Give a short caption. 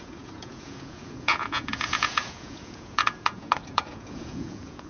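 Light metallic clinks and rattles of camp cookware and utensils being handled, in several short bursts.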